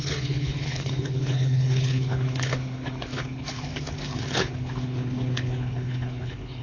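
A dog chewing a raw Spanish mackerel head, with irregular crunches and clicks of teeth on fish bone, the sharpest about four and a half seconds in. A steady low hum runs underneath.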